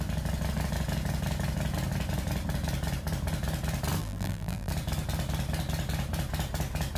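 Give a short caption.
Harley-Davidson V-twin engine of a 2005 CVO Fat Boy firing up at once and running loud and steady.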